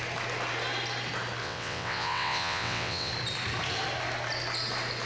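Indoor volleyball rally: the ball being struck, a few sneaker squeaks on the hardwood court, and spectators' voices echoing in the gym, over a steady low hum.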